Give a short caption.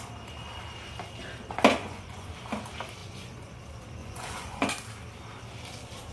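Hand mixing sliced onions and gram flour in an enamel bowl, with about half a dozen short sharp clinks against the bowl.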